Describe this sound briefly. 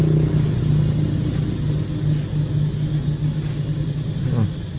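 Insects buzzing.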